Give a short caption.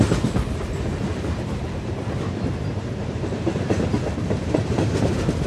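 A loaded freight train of steel coal hopper cars rolling past close by, with a steady rumble and the quick clicking and clattering of steel wheels on the rails. It swells louder a few times as cars go by.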